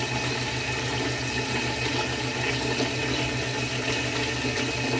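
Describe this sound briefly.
Kitchen tap running into a large pot in the sink, filling it with water over dry spaghetti.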